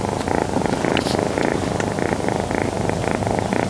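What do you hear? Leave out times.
A 12-week-old Ragdoll kitten purring steadily while being stroked, the purr pulsing in a regular rhythm.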